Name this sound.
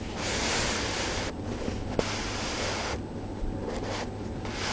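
rubbing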